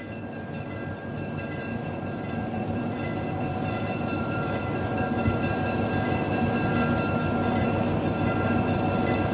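Diesel-electric locomotives leading a freight train, their engines running as they approach and draw alongside, growing steadily louder, with a steady high whine over the engine rumble.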